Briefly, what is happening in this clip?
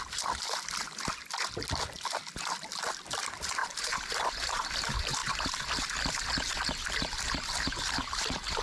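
Sea water slapping and sloshing against the hull of a drifting boat, in quick irregular splashes.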